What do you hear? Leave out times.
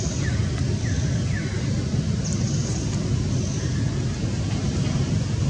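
Steady low outdoor rumble with no clear source.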